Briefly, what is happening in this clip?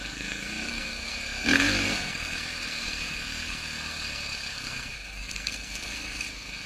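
Enduro dirt bike engine running at low trail speed.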